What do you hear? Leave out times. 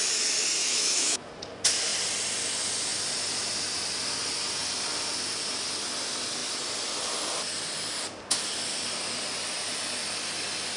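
Small StartingLine spray gun hissing as compressed air atomises black base coat, in long passes broken by several short pauses.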